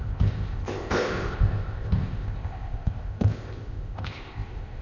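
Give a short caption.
A squash ball being hit in a rally.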